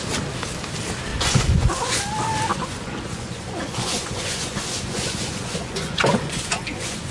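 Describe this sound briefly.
Chickens clucking, with scattered clicks and knocks as a samovar is handled.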